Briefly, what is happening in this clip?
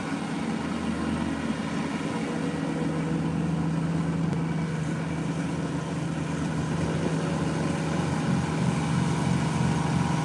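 Kubota BX compact tractor's three-cylinder diesel engine running steadily while it clears snow with its front PTO snowblower, the engine note shifting a little as it works.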